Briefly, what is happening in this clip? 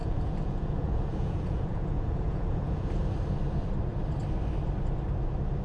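Tractor-trailer driving on the road: a steady engine and road-noise drone.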